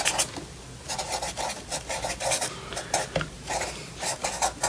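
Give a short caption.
Sharpie marker scratching faintly across paper in quick short strokes, writing out a line of words.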